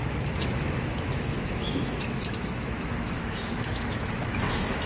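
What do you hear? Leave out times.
Drinking fountain's water jet running and splashing into a stainless-steel basin, a steady trickling and dripping.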